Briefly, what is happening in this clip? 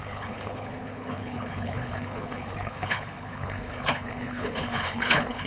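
Komatsu PC78UU mini excavator's diesel engine running steadily.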